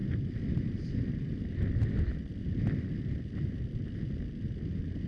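Heavy wind buffeting a hat-mounted camera microphone while riding across open ground on horseback, with a few faint clicks.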